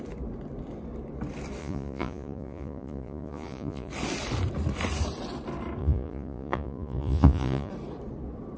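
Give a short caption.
Scattered taps and scrapes of long acrylic nails and a spoon on plastic cornstarch tubs, with crunching of cornstarch being eaten from the spoon.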